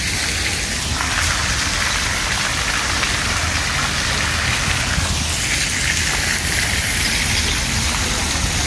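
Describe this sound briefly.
Steady outdoor background noise: an even hiss over a low, fluctuating rumble of wind on the microphone.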